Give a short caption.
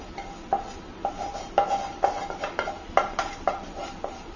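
Spatula scraping thick barfi mixture out of a non-stick pan onto a steel plate.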